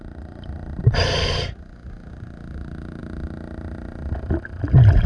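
Scuba diver's breathing underwater through a regulator: a rumbling burst of exhaled bubbles at the start, a short hiss of inhaled air about a second in, then another bubbly exhale near the end.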